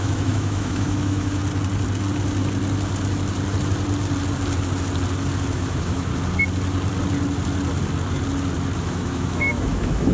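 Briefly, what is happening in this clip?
Diamond DA42 Twin Star's twin engines heard from inside the cabin on a landing approach.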